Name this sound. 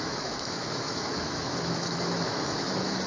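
rain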